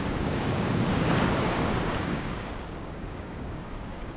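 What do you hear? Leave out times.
Sea waves washing around the water's surface close by.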